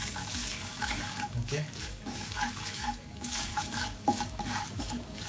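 Tadka of mustard seeds, cumin, dried red chilies, curry leaves and turmeric sizzling and crackling in hot coconut oil in a non-stick kadai, with a stirring utensil scraping and clicking against the pan.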